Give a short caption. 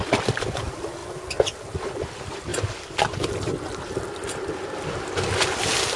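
Wind buffeting the microphone and water slapping against a boat at sea, with scattered short knocks and clicks throughout.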